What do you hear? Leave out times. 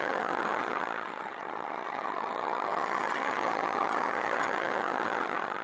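Laundromat washing machines running.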